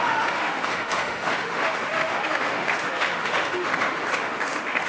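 Audience applause: many hands clapping steadily and densely, a standing ovation for an award recipient.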